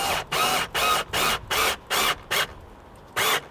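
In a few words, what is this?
power drill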